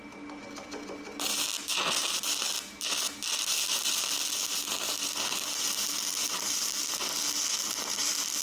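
Stick welding arc on 3/32-inch 7018 rod laying a tack weld: the arc strikes about a second in, breaks off and restarts a couple of times, then crackles steadily until it cuts off sharply near the end. The welder's cooling fan hums steadily underneath.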